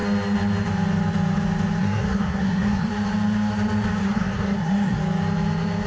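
ZLRC SG906 Pro quadcopter's brushless motors and propellers humming steadily in flight, heard from the GoPro mounted on the drone, the pitch wavering slightly.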